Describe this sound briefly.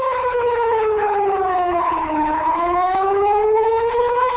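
Civil defence warning siren sounding its wavy alert tone.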